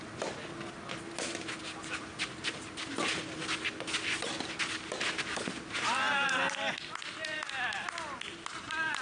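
Soft tennis rally: a series of sharp pops from the rubber ball coming off the rackets and bouncing on the court. About two-thirds of the way through comes one long, loud shout, followed by shorter calls.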